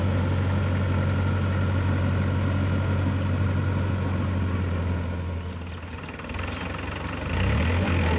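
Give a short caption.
Powertrac Euro 55 tractor's diesel engine running steadily under load as it drives a rotavator through wet paddy mud.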